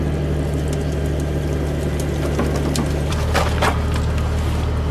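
A vehicle engine running steadily with a low drone, which changes slightly about three seconds in. Light clicks and knocks sound over it.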